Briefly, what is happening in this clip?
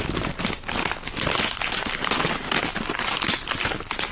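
Plastic crisp packet being crinkled and rustled by hand, a loud, dense, unbroken crackling.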